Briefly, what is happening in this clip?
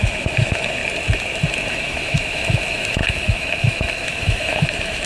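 Underwater ambience recorded through a waterproof camera housing while snorkeling over a coral reef: dense, irregular clicking and crackling over a steady background hum.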